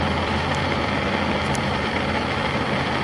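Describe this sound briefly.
Propane torch flame burning steadily into a small split ceramic fire-brick forge, bringing a steel rod up to forging heat: an even rushing with a steady low hum underneath.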